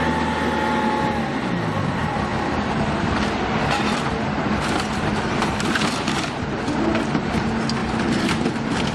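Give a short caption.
Heavy machinery working.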